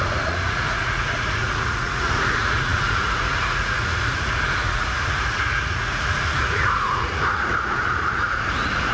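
Steady, loud wind rushing over a handheld action camera's microphone during a tandem skydive freefall.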